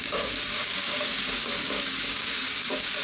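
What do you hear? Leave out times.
Onion, garlic and frozen peas sizzling in oil in a non-stick frying pan while a wooden spoon stirs them.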